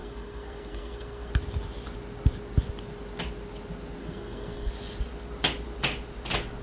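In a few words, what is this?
footsteps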